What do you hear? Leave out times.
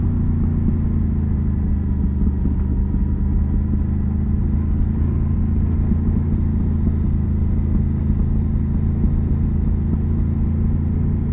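Motorcycle engine running steadily under way.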